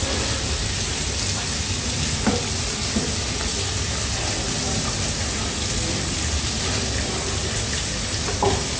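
Beef curry boiling and sizzling in a wide pan, a steady hiss, while a wooden spatula stirs it, with a few light knocks of the spatula against the pan.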